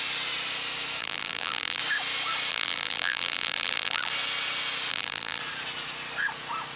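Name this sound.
electric drill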